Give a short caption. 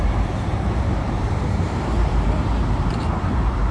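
Steady street traffic noise.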